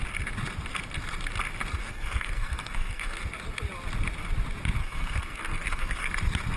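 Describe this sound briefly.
Mountain bike riding over a loose gravel dirt track, heard from a handlebar-mounted camera: tyres rolling on stones and the bike rattling, with wind on the microphone and a few sharp knocks as it jolts.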